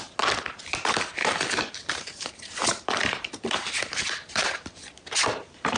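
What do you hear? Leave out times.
A deck of tarot cards being shuffled by hand.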